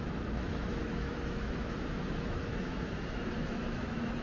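Steady rumble and hiss of a busy subway platform, with a faint low electric hum that grows a little stronger near the end.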